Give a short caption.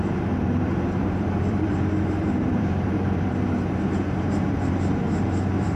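A steady low droning hum runs throughout, with faint scratches of a graphite pencil on sketchbook paper now and then.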